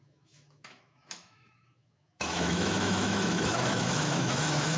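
Two short clicks, then an electric juicer-grinder motor switches on suddenly about two and a half seconds in and runs loud and steady, blending peeled oranges and water into pulp.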